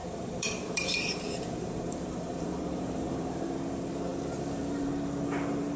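A metal spoon clinking against a ceramic bowl as stuffing is scooped out and pressed into baked potato skins: a few sharp clinks about half a second to a second in, another near the end, over a steady low hum.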